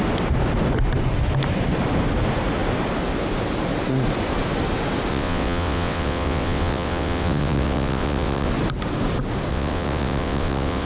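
Steady wash of ocean surf mixed with wind buffeting the microphone, with a few sharp knocks about a second in.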